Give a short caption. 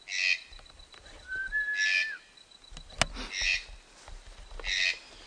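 Yellow-headed caracara (carrapateiro) calling.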